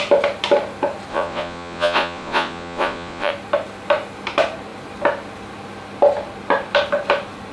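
A spoon tapping and scraping double cream out of its pot into a saucepan: a run of sharp, irregular clicks and knocks, two or three a second.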